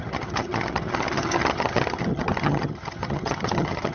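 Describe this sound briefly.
Bicycle rolling over a wooden plank deck, heard from a handlebar-mounted camera: a dense, continuous rattling and ticking of the bike and mount, with wind on the microphone.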